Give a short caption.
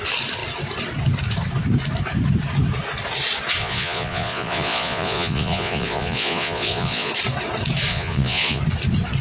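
Foil and plastic snack wrappers crinkling and tearing as they are opened by hand, in many quick irregular crackles, over a steady low background rumble.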